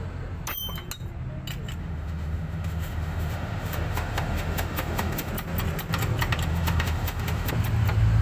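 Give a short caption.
Light metallic clicks and clinks as supercharger parts are handled and fitted on a hydraulic press.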